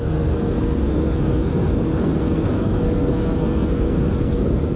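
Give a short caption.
A steady mechanical hum holding one unchanging pitch, with wind rushing over the microphone.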